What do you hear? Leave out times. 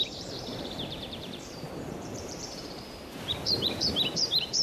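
A songbird singing two phrases, each a run of quick, high chirps ending in a short trill, over a steady low background rumble.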